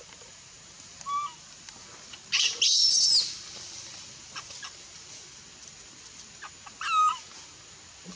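Baby macaque crying in short, pitched cries: a brief one early, a loud, shrill cry about three seconds in, and another loud cry that falls off near the end.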